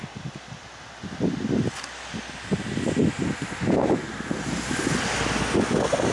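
Wind buffeting the phone's microphone: irregular low rumbling gusts that grow stronger partway through, with a wider rushing hiss building near the end.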